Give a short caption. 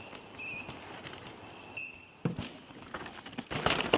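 Downhill mountain bikes rattling and knocking over roots and rocks.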